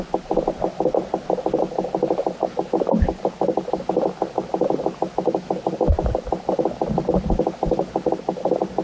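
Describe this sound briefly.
Muffled underwater sound heard through a GoPro's waterproof housing.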